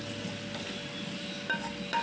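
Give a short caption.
A spatula scraping thick, sticky halwa out of a pan onto a plate.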